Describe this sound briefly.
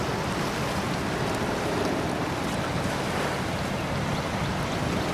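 Ocean surf breaking and washing over a rocky reef shoreline, a steady, continuous rush of waves.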